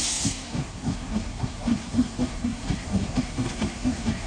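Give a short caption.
Saddle-tank steam locomotive.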